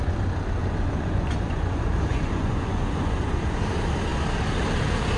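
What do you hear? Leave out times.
Street ambience: cars pass now and then over a steady low rumble of traffic.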